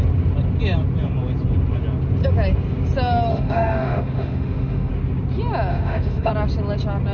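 Steady road and engine rumble inside the cabin of a car driving at highway speed. A voice talks over it briefly around the middle and again near the end.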